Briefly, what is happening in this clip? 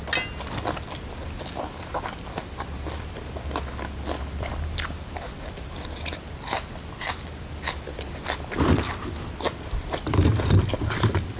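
A person chewing a mouthful of fried beef and papaya salad.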